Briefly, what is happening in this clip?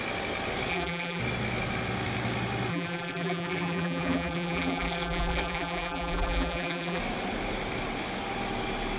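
Compact walk-behind floor scrubber running steadily across a hardwood floor: an even motor whine over rushing brush and suction noise as it cleans up the dust left from abrading the old finish.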